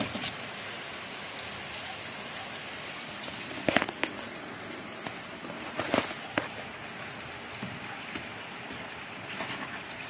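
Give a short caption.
A steady hiss of noise throughout, broken by scattered sharp clicks and knocks.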